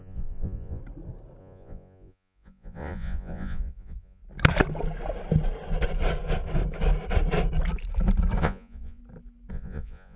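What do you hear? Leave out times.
Water splashing and sloshing close to a GoPro in shallow surf while gigging. The choppiest part.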